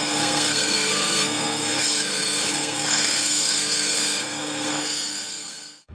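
Belt sander grinding the steel head of a cross peen hammer, with sparks flying: a steady, loud grinding hiss over the hum of the running motor. It cuts off suddenly near the end.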